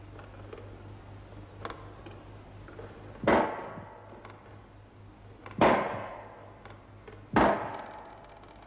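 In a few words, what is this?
hammer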